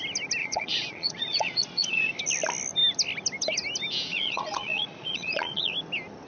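Many small songbirds chirping and twittering in quick, overlapping calls, busiest at first and thinning out in the last couple of seconds.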